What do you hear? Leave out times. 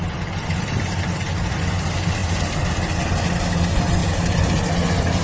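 Kubota DC-93 combine harvester's diesel engine running steadily while harvesting rice.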